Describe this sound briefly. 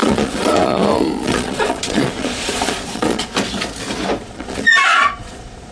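Cardboard packaging of a PS4 box rustling and scraping as the inner flaps and inserts are pulled about.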